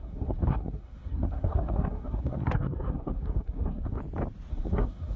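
Wind buffeting a phone's microphone: a loud, uneven rumble that rises and falls in gusts.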